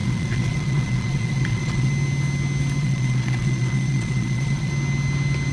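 Steady low machine hum with a faint, thin high whine over it, likely the shop's air-conditioning unit running. A few faint light clicks come from the test leads and overload being handled, about half a second and nearly one and a half seconds in.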